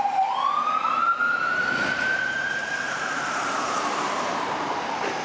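Fire truck siren in a slow wail: the pitch drops, climbs back over about two seconds, then slowly falls again, growing slightly fainter as the truck pulls away. Road traffic noise runs underneath.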